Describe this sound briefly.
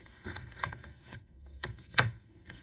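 A paper envelope rustling as it is slid and handled on a desk.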